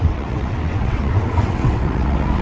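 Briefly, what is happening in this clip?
A car passing on a rain-wet road.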